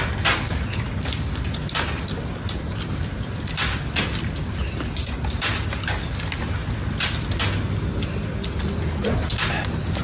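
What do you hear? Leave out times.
Close-up eating sounds as several people chew and suck on chicken bones with their hands: irregular wet clicks and smacks of mouths and fingers, over a steady low hum.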